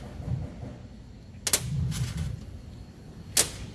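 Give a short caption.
Steel wheel studs being set down one at a time on a stainless-steel workbench.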